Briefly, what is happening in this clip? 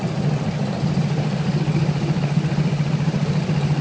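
Engine of a long wooden boat running steadily under way, with a low steady drone.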